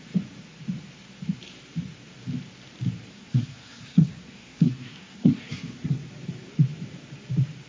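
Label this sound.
footsteps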